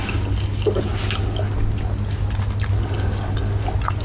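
A person chewing food quietly close to the microphone, with a few faint mouth clicks, over a low steady hum.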